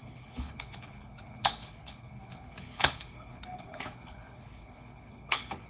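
About five sharp clicks and taps at irregular intervals over a steady low hum.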